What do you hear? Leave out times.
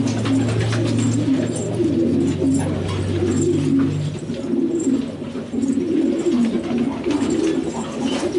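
A flock of domestic fancy pigeons cooing together, many overlapping coos forming a continuous chorus.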